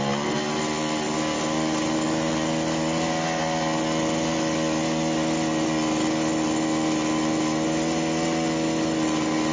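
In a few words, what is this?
chainsaw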